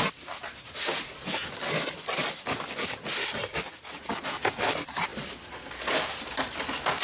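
Cardboard box being handled and torn open: flaps pulled back with scraping and rustling of cardboard, mixed with knocks as black plastic frame foundations are lifted out.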